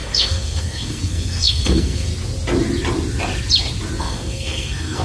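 A bird giving short, sharply falling chirps, three times with a second or two between them, over a faint low steady hum.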